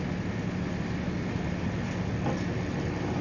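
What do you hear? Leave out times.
Excursion boat's engine running with a steady low drone, under an even rush of wind and water passing the open deck.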